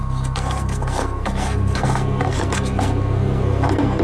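Hands handling hard plastic: a jerry can's screw cap comes off and a small submersible pump on a PVC hose is fed into the can's neck, giving scraping, rubbing and light knocks. A steady low hum runs underneath.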